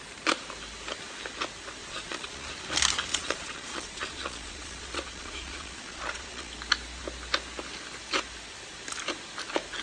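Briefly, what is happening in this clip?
A person eating: biting into and chewing a sesame-seed hamburger.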